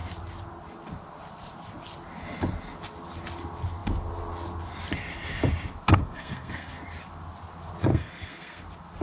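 Hands rolling and pressing minced meat into kebab sausages on a wooden chopping board, with a few scattered knocks against the wood. The sharpest knock comes about two-thirds of the way through.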